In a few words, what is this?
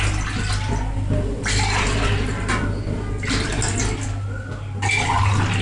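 pouring liquid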